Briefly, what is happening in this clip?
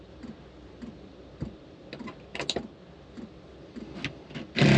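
Cordless drill/driver driving long screws through a wooden 2x2 into the floor.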